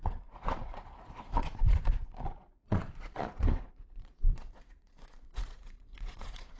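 Trading-card pack wrappers crinkling and tearing as packs are opened and cards handled, with a few soft thumps.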